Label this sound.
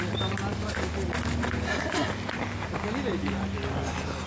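footsteps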